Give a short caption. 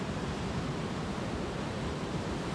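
Atlantic surf breaking and washing up a sandy beach: a steady rushing roar of waves with no pauses.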